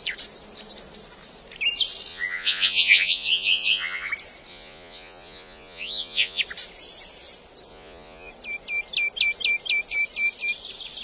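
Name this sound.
songbird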